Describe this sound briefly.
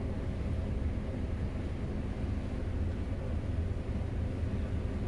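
John Deere 9560 STS combine harvesting corn, heard from inside the cab: a steady low drone of the engine and machinery under load.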